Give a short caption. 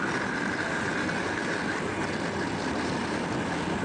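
Wind rushing past an open car window with road noise from the moving car, a steady loud rush.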